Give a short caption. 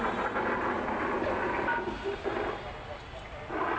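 Busy street noise: traffic and a crowd of voices mixed together, dropping and returning abruptly several times.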